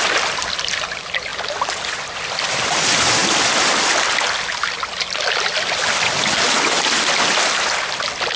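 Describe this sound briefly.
Ocean surf washing onto a beach.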